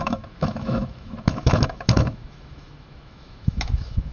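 Air filter housing cover of a 2015 Chevrolet Volt being worked into place by hand: sharp clicks, knocks and light scrapes of the hard plastic cover and its tabs and clips. Several come in the first two seconds, then a couple more near the end.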